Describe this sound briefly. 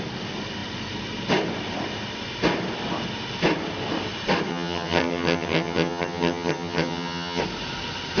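Steam locomotive chuffing under steam, with a steady hiss of steam.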